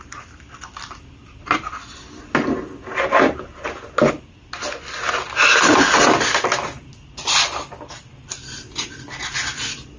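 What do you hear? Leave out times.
A rigid clear plastic box being handled: irregular crinkling, rubbing and scraping of the plastic.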